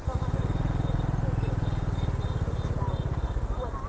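A small motorbike engine running close by, a steady, evenly pulsing low sound, under faint chatter from the market.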